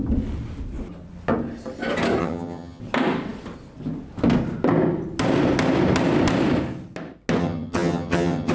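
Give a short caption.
Rusted steel cab door of a Citroën U23 truck being knocked off hinges that are rusted into place.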